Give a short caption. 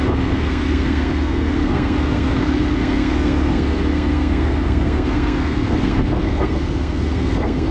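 Steady low engine drone with a held hum from the ro-ro ferry MV Earl Thorfinn running at the berth during unloading.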